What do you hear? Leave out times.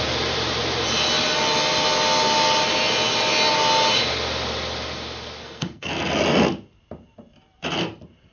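Table saw running.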